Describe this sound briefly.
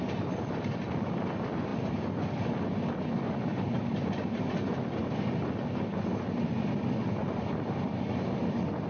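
Steady rumble and clatter of train wheels running on the rails, heard from the side of a moving passenger coach, with a few sharper clicks over rail joints.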